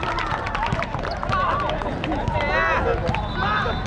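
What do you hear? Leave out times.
High school basketball players calling out and chattering on an outdoor court over running footsteps and many short sharp clicks.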